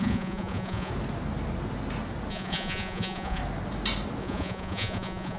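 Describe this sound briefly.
Metal parts of a CNC router's leg stand knocking and clinking as they are handled and fitted by hand.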